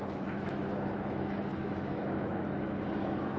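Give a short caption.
Steady low drone of a ship's diesel engine with a faint higher hum.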